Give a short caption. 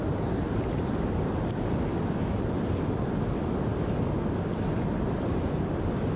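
Steady rush of fast-flowing river water, an even noise that holds the same level throughout.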